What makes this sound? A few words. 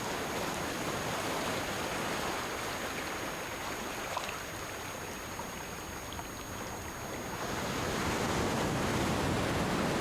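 ocean waves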